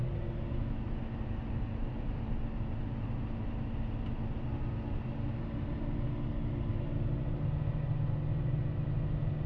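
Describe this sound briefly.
John Deere 6215R tractor's diesel engine running steadily under working load, a continuous drone with steady tones throughout.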